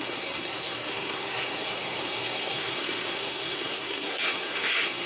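Chicken pieces frying in oil in a pot, with a steady sizzle. Near the end come two brief, louder bursts of noise as a ground onion and spice paste is scraped in with a spatula.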